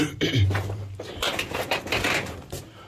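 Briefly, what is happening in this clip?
Scrambling footsteps over a pile of loose PVC pipes on rocky ground: irregular hollow knocks, scrapes and clatters as the pipes shift underfoot.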